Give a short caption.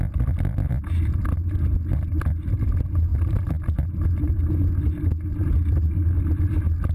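Loud, steady low rumble of riding noise picked up by a saddle-mounted action camera as the bike runs along a dirt trail.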